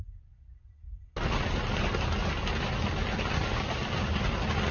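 Steady rain, a dense hiss with fine pattering over a low rumble, starting abruptly about a second in after a faint low rumble.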